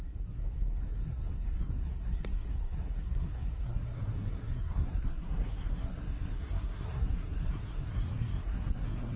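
Steady low rumble inside a city bus cabin at speed on a rain-soaked road: engine and tyre noise with a hiss of spray, and a single sharp click a little over two seconds in.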